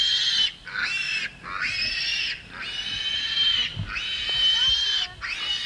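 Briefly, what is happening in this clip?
Pigs squealing: a string of long, high squeals, one after another with short breaks between them.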